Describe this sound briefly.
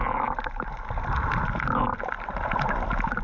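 Underwater sound heard through a submerged camera: muffled gurgling and sloshing of water with irregular low rumbles, over a steady mechanical hum.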